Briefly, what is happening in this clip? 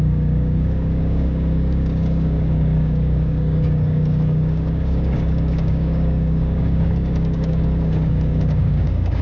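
Polaris RZR side-by-side driving over a rough dirt trail: a steady low engine drone, with clicks and rattles from the vehicle over the bumps.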